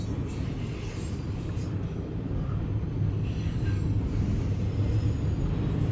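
CSX intermodal freight train of double-stacked container cars rolling past a grade crossing: a steady low rumble of wheels on the rails, growing a little louder about halfway through.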